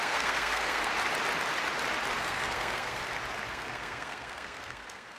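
Applause: dense, steady clapping from many hands that fades away gradually over the second half.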